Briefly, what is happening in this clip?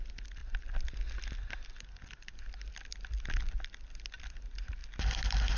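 Skis scraping and crunching over snow in a dense run of crackles, over a low wind rumble on the camera.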